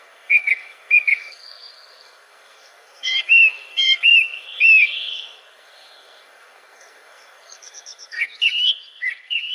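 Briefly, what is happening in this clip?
Songbirds calling.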